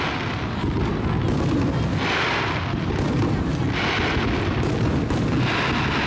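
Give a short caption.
Aerial firework shells bursting in quick succession during a fireworks display.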